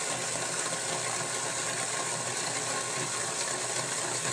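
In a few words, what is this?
fish-cleaning station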